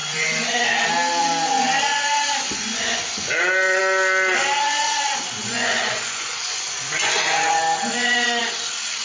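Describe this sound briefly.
Sheep bleating over and over, several calls overlapping at different pitches.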